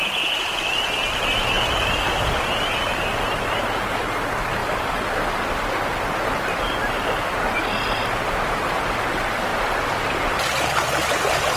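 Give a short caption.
A chorus of frogs trilling steadily over the steady rush of a small creek.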